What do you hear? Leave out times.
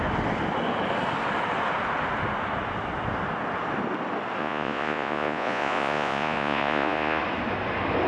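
Jet airliner engine noise.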